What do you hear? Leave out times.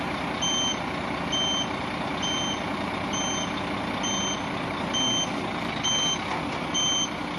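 Truck engine running steadily while the hydraulic lifting system raises the exchangeable body off the chassis.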